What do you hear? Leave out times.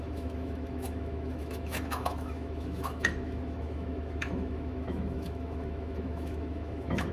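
Metal clicks and clinks of brake pads and their shims being handled and seated in a front disc brake caliper.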